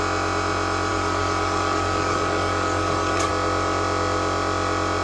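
Steady electrical hum, unchanging throughout, with one faint click about three and a half seconds in.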